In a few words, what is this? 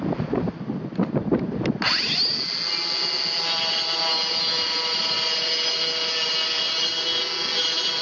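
circular saw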